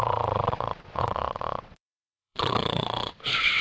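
Loud, exaggerated snoring: two rasping breaths in and out, the last out-breath ending in a whistle.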